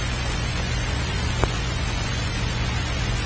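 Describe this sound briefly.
Steady hiss and low mains hum from an old film soundtrack, with a few faint, irregularly spaced clicks.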